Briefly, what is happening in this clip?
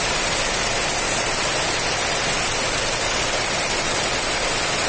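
Multi-head computerized embroidery machine running, a steady loud mechanical noise with a rapid rattle from its needle heads.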